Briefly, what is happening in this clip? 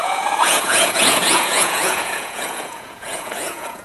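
Small brushless electric RC rally car driving hard on loose dirt.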